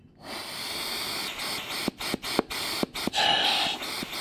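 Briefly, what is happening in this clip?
Breath blown by mouth into a small port of a stock aluminium Subaru WRX turbo inlet housing, air hissing through its interconnected passages.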